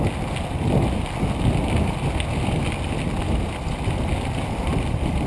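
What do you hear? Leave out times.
Wind buffeting the microphone of a moving bicycle, with uneven gusty rumble, mixed with tyre noise on a crushed-stone trail.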